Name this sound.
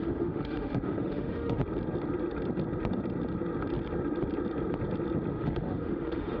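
bicycle ride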